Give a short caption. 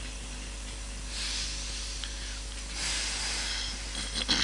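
A pause in Quran recitation heard through a PA microphone: a steady low hum.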